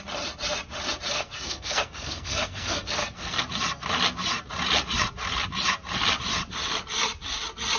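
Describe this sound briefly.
Hand saw cutting a Siamese rosewood axe-handle blank held in a vise.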